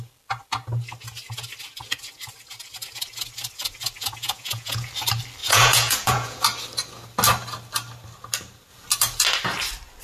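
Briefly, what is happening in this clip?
Small metal clicks, taps and scrapes as screws are worked out of an antique brass toaster and its parts handled.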